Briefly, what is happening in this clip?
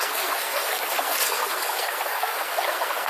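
Shallow creek flowing: a steady rush and trickle of water, with a few sharp clicks now and then.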